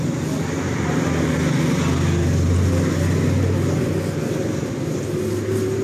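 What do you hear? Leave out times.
A motor vehicle passing close by.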